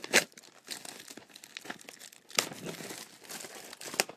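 Plastic wrapping on a trading-card box being crinkled and torn open: irregular crackling with a few sharp snaps.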